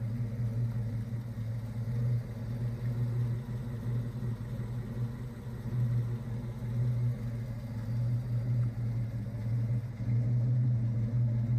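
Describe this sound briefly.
1967 Ford Mustang GT S-Code's 390 cubic-inch big-block V8 idling steadily through its dual exhaust.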